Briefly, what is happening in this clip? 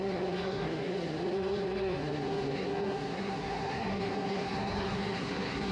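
ACM (air classifier mill) pulverizer plant running steadily while grinding maize into powder: a constant machine drone with a steady hum over a rushing noise.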